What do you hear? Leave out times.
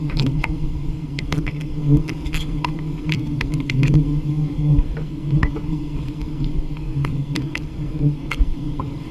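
A dense swarm of giant honeybees (Apis dorsata) buzzing steadily around an open nest. Scattered sharp ticks run through it.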